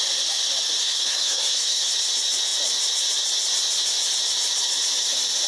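Steady, high-pitched insect chorus, with a faint fast pulsing in its highest part through the middle of the stretch.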